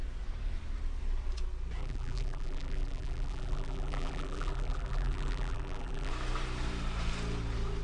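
A 2021 Jeep Wrangler Rubicon's engine running as the Jeep drives, its note rising and falling several times as the revs change, over a steady low rumble.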